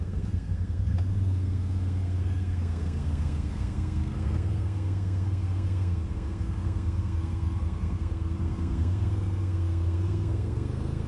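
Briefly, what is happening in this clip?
Can-Am Outlander ATV's V-twin engine running under the rider while riding a muddy trail, its note rising and falling as the throttle opens and closes.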